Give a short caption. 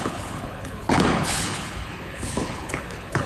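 A tennis ball struck by racquets during a rally on an indoor hard court.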